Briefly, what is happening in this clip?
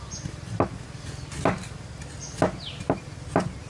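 A cleaver chopping lemongrass stalks and ginger on a thick wooden chopping block.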